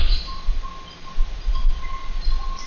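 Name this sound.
mouse click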